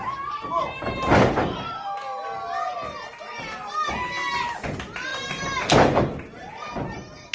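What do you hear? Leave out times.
Children in the audience shouting and chattering throughout, with several loud thuds of wrestlers slamming onto the wrestling ring's mat.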